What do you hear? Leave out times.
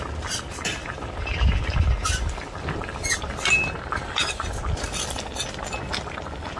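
Metal utensils clinking and knocking against a Dutch oven now and then.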